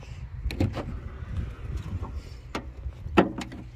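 Jeep Wrangler rear swing gate and flip-up rear glass being unlatched and opened by hand: a string of handle and latch clicks and knocks, the loudest a sharp clack about three and a half seconds in.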